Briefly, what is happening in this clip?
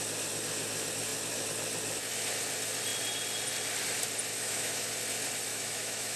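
Jaki JR8700 industrial sewing machine stitching, driven by its belt-drive motor under the table: a steady mechanical hum and whir that holds an even level throughout.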